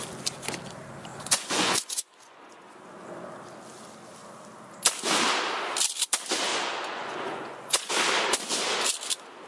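Several shotgun shots fired in quick succession at ducks on the water, in a cluster about one and a half seconds in and more between about four and a half and eight and a half seconds in, each trailing off in an echo.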